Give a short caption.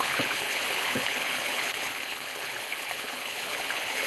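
Raw chicken pieces sizzling in hot oil in a frying pan, a steady hiss just after the meat has gone into the oil, easing a little as it settles.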